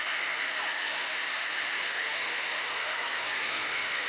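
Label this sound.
hair dryer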